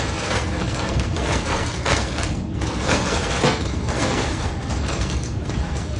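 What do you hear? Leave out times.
Rustling and handling noises as clothes are taken off, put on or handled.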